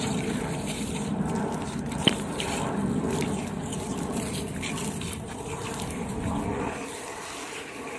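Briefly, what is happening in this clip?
Water spraying from a garden hose as a young German Shepherd bites and mouths the hose end to make it spray.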